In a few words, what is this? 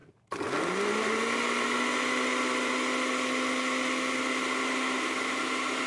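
blender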